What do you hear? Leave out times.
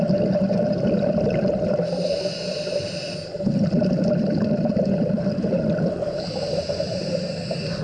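Scuba diver breathing through a regulator underwater.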